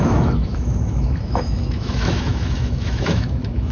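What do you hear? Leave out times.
A person blowing into a smoking pine-needle tinder bundle to bring the ember in charred punkwood up to flame.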